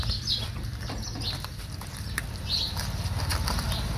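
Several puppies eating from plates and a bowl: chewing and lapping with small clicks of food and dishes. Under it runs a low steady hum, and short high chirps come a few times.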